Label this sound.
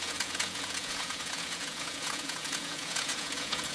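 rain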